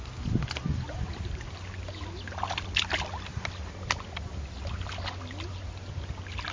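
Hands splashing and squelching in shallow muddy water as they grope through the mud, with scattered irregular splashes over a low steady hum.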